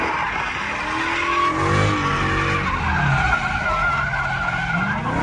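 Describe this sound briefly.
2016 Dodge Challenger Hellcat's supercharged 6.2-litre V8 revving up and down repeatedly as the car is drifted, heard from inside the cabin, with the tyres skidding.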